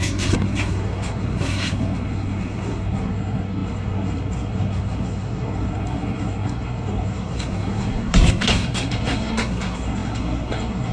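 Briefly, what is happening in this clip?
A steady low hum.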